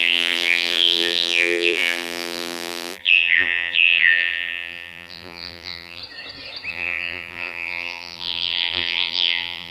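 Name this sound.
bird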